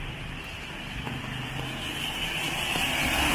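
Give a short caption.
Car tyres hissing on a wet road as traffic passes over a steady wash of rain noise.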